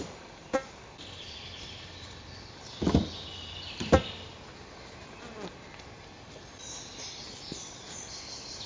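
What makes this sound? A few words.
wooden poles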